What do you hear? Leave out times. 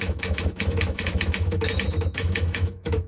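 AMC (Alpina) manual portable typewriter being typed on at speed.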